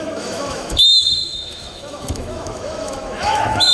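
Referee's whistle blown twice: a short blast with a thud about a second in, restarting the bout with two seconds left, and a longer blast starting just before the end as the clock reaches zero. Voices shout in between.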